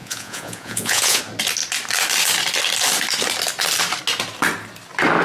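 Plastic packaging of a Crack'Ems toy egg crinkling and crackling as it is handled and peeled off, in quick irregular clicks and rustles.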